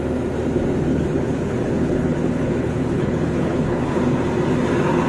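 Steady road and engine noise inside a moving car's cabin: a low, even drone with no sudden sounds.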